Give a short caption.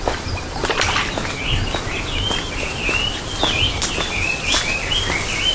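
Small birds chirping: many short, quick calls one after another, over a low outdoor rumble, with scattered sharp clicks.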